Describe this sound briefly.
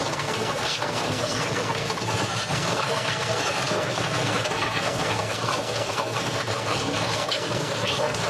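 Yanmar diesel tractor running steadily under load, driving a rotary soil-milling trencher that churns through earth mixed with stones, a continuous rushing noise with a few sharp ticks of stones struck.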